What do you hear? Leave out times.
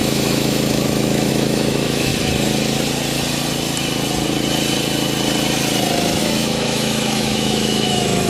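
BCS 740 two-wheel tractor's engine running steadily under load as its 75 cm lawn scarifier works the turf, with a mechanical rattle over the engine note.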